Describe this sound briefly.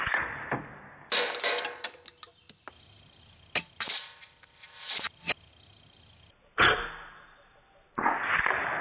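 A string of sharp shots from a .22 Kalibrgun Cricket 2 Tactical PCP air rifle, about half a dozen, with smaller clicks and knocks between them.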